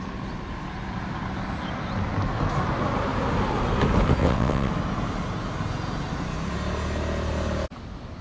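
A motor vehicle passing close by: a rising rush of engine and tyre noise that peaks about four seconds in and then eases off, with a low engine hum before the sound cuts off abruptly near the end.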